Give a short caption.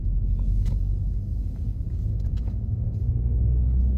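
Steady low rumble of a car on the move.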